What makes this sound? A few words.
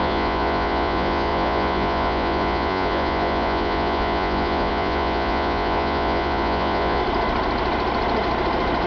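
diesel engine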